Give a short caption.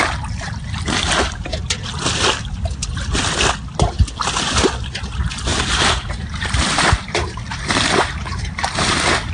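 Shallow muddy water sloshing and splashing as a metal bowl scoops and tosses water and hands work in the mud, with trickling between.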